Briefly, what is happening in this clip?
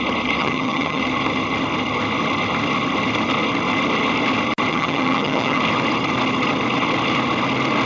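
Dune buggy engine running steadily as the buggy drives along a rough dirt track, heard from the front of the buggy, a little louder in the latter part.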